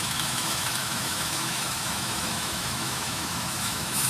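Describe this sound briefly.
Vegetables and meatballs sizzling and hissing in a wok with a little water just added, a steady frying sound. A spatula clicks and scrapes against the wok now and then.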